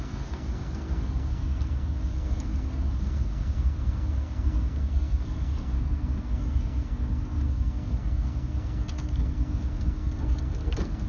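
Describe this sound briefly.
A car running along a wet road, heard from inside the cabin: a steady low engine and tyre rumble with a few light ticks and rattles.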